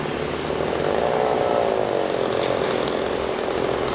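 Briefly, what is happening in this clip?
Chainsaw running as it cuts into a tree.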